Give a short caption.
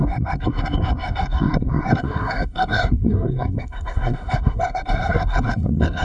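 A flock of large birds calling, many overlapping honking calls one after another, over a low rumble of wind on the microphone.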